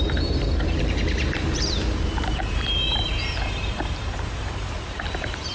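Wild animal calls: high thin whistles and short rising chirps over a low steady rumble that fades away, with scattered soft clicks.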